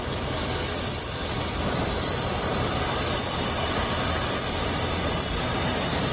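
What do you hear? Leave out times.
Oxy-acetylene brazing torch flame hissing steadily as it heats a copper refrigerant-line fitting for brazing.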